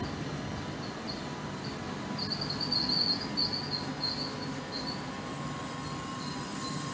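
Passenger train coaches rolling slowly past along the platform track: a low steady rumble with short, repeated high-pitched wheel squeals, loudest about three seconds in.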